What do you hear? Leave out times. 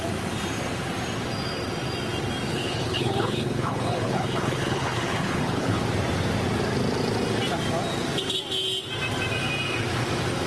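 Busy street traffic of motorbikes and cars running past, with short horn toots and indistinct voices of people nearby.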